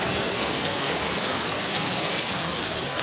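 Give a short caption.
Steady rain, an even hiss of falling rain with scattered faint drop ticks, used as the masking track of a subliminal recording.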